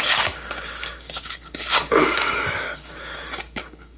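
Cardboard football trading cards torn in half by hand: two short ripping tears, one just after the start and one about two seconds in, with card rustling between them.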